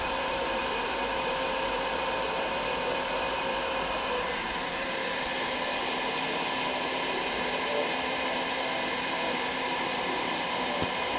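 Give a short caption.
Plasma vacuum chamber equipment running.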